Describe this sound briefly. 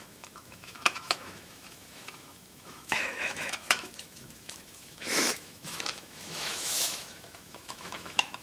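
Dog biting and chewing an icicle: irregular crunches and clinks of ice breaking between its teeth.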